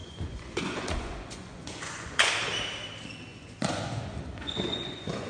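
A few sharp thuds of play and footwork on a sports-hall floor, the loudest about two seconds in, with brief high squeaks of sports shoes, echoing in the large hall.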